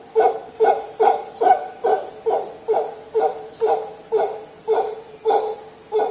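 Mantled howler monkey calling in a rhythmic series of short, deep grunting calls, about two a second, the spacing widening slightly near the end.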